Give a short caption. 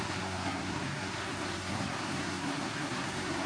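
Heavy diesel construction machinery running steadily with a low engine drone.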